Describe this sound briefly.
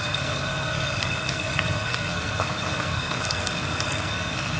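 Whole chicken deep-frying in a wok of hot oil: a steady sizzle with scattered small pops and crackles, over a faint steady whine.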